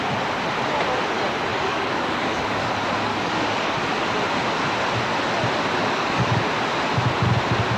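Steady rushing of a wide, fast river, an even hiss that holds at one level, with a few low thumps near the end.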